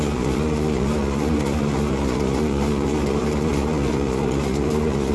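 Engine-driven corn thresher (corn sheller) running steadily while ears of corn are fed into its hopper: an even, unbroken engine-and-machine hum.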